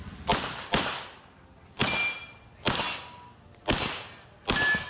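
Glock 17 9mm pistol fired about six times: a quick pair, then single shots about a second apart. Several shots are followed by a short metallic ringing from steel targets being hit.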